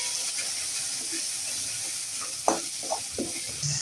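Onion-and-spice masala sizzling as it fries in hot oil in a metal kadai, the ground spice powders just added. A spatula stirs through it, scraping against the pan a few times in the second half.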